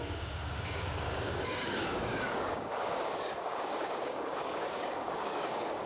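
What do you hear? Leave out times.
Amtrak Carolinian passenger train passing at speed.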